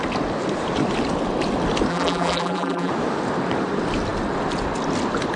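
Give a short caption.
Steady rush of a shallow river running over gravel, with a few faint short clicks.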